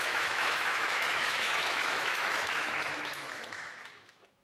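Audience of students in a large lecture hall applauding, the clapping fading out about three and a half to four and a half seconds in.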